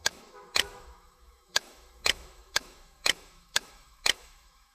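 Sharp single clicks of a computer mouse and keyboard keys, about eight of them, roughly two a second and unevenly spaced.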